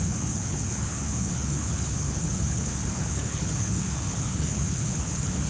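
Steady wind rumble on the microphone under a constant high-pitched hiss, with no distinct events.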